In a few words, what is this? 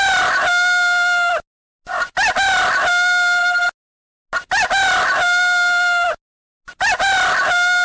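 rooster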